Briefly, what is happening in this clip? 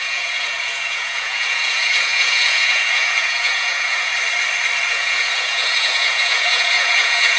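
Model railway train pulling away: a steady whir.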